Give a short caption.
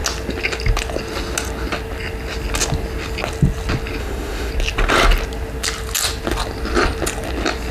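Close-up chewing and biting into a crispy birria queso taco, with scattered crunches.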